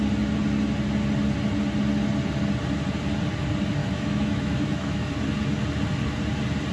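5 kW Chinese diesel parking heater running after lighting and warming up: a steady whir of its fan with a low hum.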